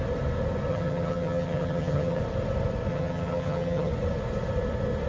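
Helicopter in flight, heard from inside the cabin: a loud, steady drone of engine and rotor with a low rumble beneath and a few steady higher tones.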